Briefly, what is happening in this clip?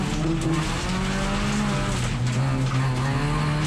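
Rally car engine heard from inside the stripped cabin, running hard under racing load, its revs rising and falling again and again through the run, over steady road and tyre noise.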